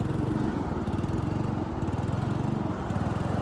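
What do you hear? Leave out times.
Small engine of a motorized rail skate (a light rail trolley) running steadily as the trolley rolls along the track.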